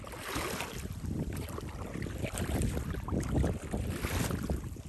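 Wind buffeting the microphone in a low rumble, over choppy lake water lapping and splashing.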